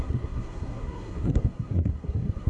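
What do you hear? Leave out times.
Uneven, gusty low rumble of air and handling noise on a handheld camera's microphone, over a faint steady hum.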